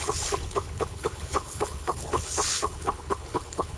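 An animal calling in short, evenly spaced notes, about four a second, keeping an even pace throughout.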